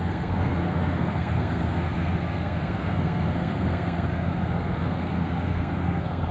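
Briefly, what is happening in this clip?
KS 9300 four-wheel-drive combine harvester running under load as it harvests paddy: its engine and threshing machinery make a loud, steady drone.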